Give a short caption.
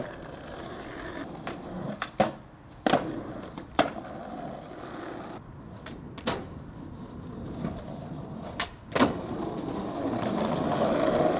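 Skateboard wheels rolling over concrete and rough asphalt.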